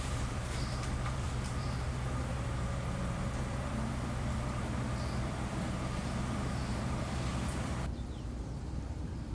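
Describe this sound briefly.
Steady low hum and rumble of a river cruise ship's engines, heard from the deck.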